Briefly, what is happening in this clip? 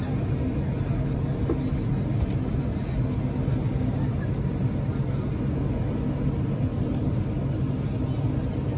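Steady low rumble and hum inside the cabin of an Airbus A350-900 on the ground, its Rolls-Royce Trent XWB engines running at low power along with the cabin air system. The level holds even throughout, without the rising swell of a takeoff roll.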